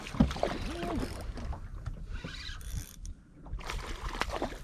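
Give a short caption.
Hooked snook thrashing and splashing at the surface beside a small skiff, over wind rumbling on the microphone. There are a few short splashy bursts.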